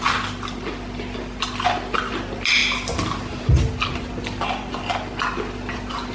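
Close mouth sounds of someone gnawing and sucking on a fried chicken bone: scattered wet smacks and clicks, with a dull thump about three and a half seconds in.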